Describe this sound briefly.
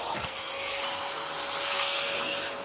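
Steam cleaner hissing as it jets steam, in uneven spurts that change abruptly several times.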